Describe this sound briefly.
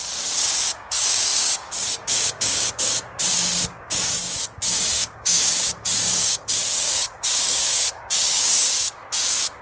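Compressed-air paint spray gun with a gravity-feed cup hissing in many short bursts, cutting in and out as the trigger is pulled and released.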